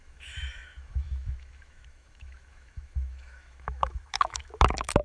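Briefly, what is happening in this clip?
Seawater sloshing and splashing against a camera held at the waterline, over a low rumble.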